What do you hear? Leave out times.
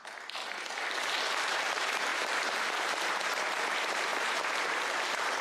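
An audience applauding.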